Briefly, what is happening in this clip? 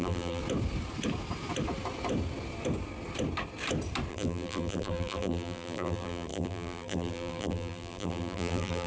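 Hammer blows on timber, nailing an upright wooden cabin post to the hull's beam.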